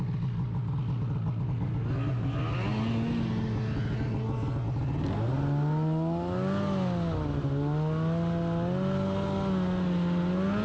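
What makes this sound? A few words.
snowmobile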